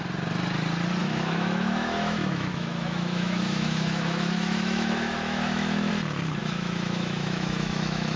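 Motorcycle engine running under way over a steady rushing noise, its note dipping briefly twice, about two and six seconds in. The sound cuts off suddenly near the end.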